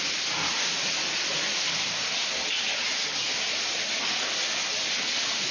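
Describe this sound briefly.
Steady hiss and patter of falling water.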